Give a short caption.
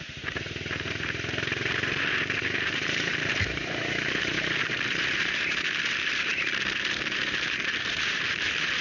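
Motorcycle riding along a road: the engine running under a steady rush of wind and road noise.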